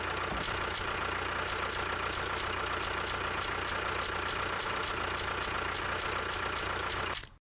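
Small motor of a homemade mini tractor running steadily, with a regular tick about three times a second. The sound breaks off abruptly just before the end.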